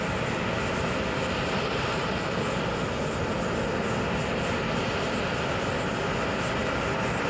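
Airbus A340-600's four Rolls-Royce Trent 500 turbofans running at taxi power: a steady jet engine noise with a faint high whine, holding level without change.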